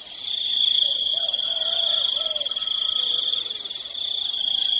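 Steady, high-pitched chorus of insects at dusk, shrill and continuous. A faint call comes a few times in quick succession from about a second in.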